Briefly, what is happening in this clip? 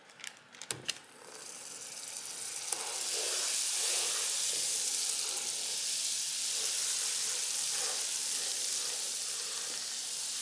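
Hot caramel sizzling in a nonstick frying pan as a pat of butter melts into it and is stirred with a silicone spatula.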